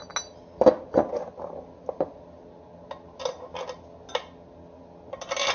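Small metal parts clinking and tapping as they are handled against an aluminium transmission bellhousing and adapter plate: a scattered series of sharp clinks, with a short scraping sound about a second before the end.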